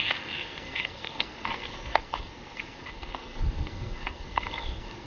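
Handling noise: scattered light clicks and taps, with a few dull low thumps about three and a half seconds in and again near the end.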